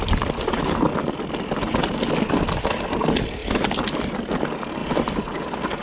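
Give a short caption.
Mountain bike riding down a rocky trail of loose stones: tyres crunching over the rocks, with many short knocks and rattles from the bike throughout.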